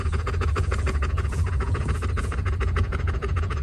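Mother livestock guardian dog panting fast and evenly close by, with a low steady rumble underneath.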